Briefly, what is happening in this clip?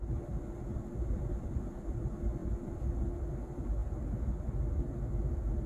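Plastic grocery bags rustle as they are set down.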